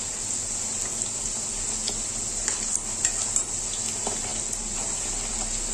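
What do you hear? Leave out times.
Bhatura deep-frying in hot oil in a steel kadai: steady sizzling and bubbling with scattered small crackles, as a perforated slotted spoon lightly presses the dough down into the oil.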